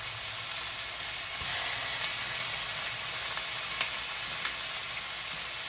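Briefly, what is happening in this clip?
Chicken pieces frying in hot oil in a pan: a steady sizzle with occasional sharp pops.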